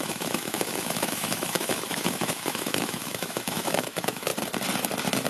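Ground fountain firework spraying sparks: a steady hiss full of dense, rapid crackling that goes on without a break.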